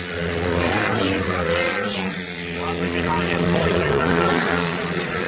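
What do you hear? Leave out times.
A pack of flat-track racing motorcycles lapping the dirt oval, their engine notes repeatedly rising and falling in pitch as they go by, mixed with a public-address commentator's voice.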